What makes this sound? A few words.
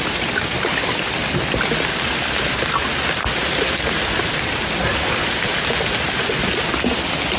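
water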